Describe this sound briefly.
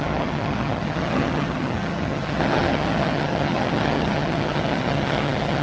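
Ocean surf: small waves breaking and washing up a sandy beach in a steady rush.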